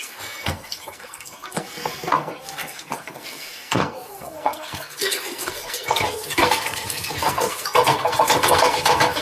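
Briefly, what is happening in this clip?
Dirty water poured from a shop-vac's collection tank into a toilet bowl.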